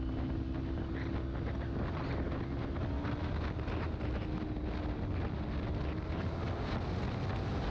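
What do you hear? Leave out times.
Motorcycle engine running at low road speed.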